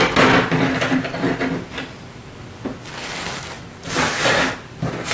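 Die-cutting machine parts and craft supplies handled on a tabletop: a sharp clack about half a second in, then lighter rattling, then two short rustling slides near the end.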